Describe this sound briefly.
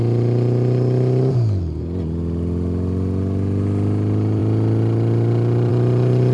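1982 Honda Goldwing's flat-four engine accelerating on the road.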